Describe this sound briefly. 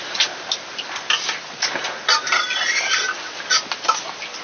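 Cooking utensils and dishes clinking and tapping at irregular intervals, with a few short scrapes like stirring in a pot.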